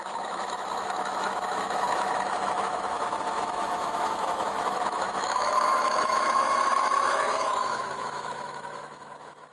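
Bizon Z056 combine harvester running close by: its diesel engine and working machinery give a steady mechanical din. The din grows louder through the middle, then fades out near the end.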